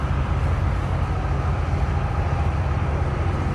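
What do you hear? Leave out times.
Vibratory pile hammer rig (ThyssenKrupp MS-10) running: a steady, loud low mechanical drone while it drives a steel pipe pile.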